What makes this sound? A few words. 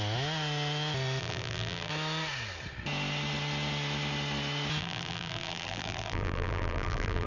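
tractor engine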